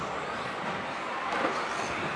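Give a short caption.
RC model buggies racing on an indoor track, their motors whining in faint rising and falling glides as they pass, over the steady din of a crowded hall.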